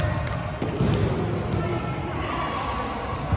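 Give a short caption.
Background chatter of many voices in a large indoor sports hall, with a volleyball now and then bouncing on the court floor.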